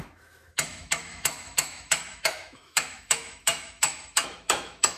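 Hammer blows on steel at the steering knuckle, knocking the outer tie rod end loose from the spindle. One strike, then a steady run of about a dozen ringing metal-on-metal hits, roughly three a second.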